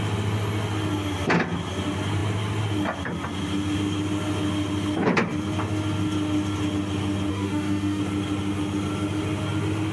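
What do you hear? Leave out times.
Large hydraulic face shovel excavator working: its diesel engine drones steadily under load with a steady hydraulic whine.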